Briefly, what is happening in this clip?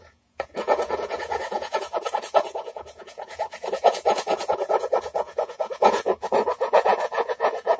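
A hand file, used on its round side, rasping in quick back-and-forth strokes on the painted edge and corner of a guitar body as the paint chips off.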